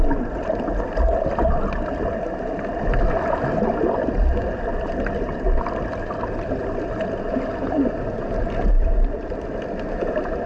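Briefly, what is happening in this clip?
Underwater ambience picked up by a GoPro Hero10 in its housing on the seabed: a steady droning hum over a wash of water noise.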